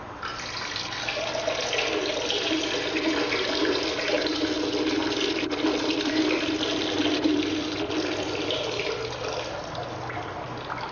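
A urine stream splashing into the water of a toilet bowl. It starts about half a second in, is strongest through the middle and tapers off near the end.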